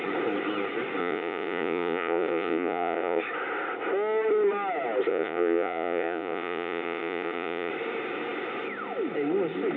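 Uniden Bearcat CB radio on channel 28 receiving distant stations on skip: voices buried in static, too garbled to make out, come and go, loudest in the middle. A whistle falls sharply in pitch near the end.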